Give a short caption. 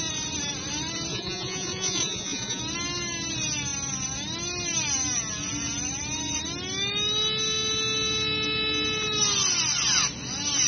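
Tamiya Hyper-Dash DC motor in a break-in jig spinning a Mini 4WD propeller shaft gear while a metal file is held against the gear: a high electric whine with a scraping hiss.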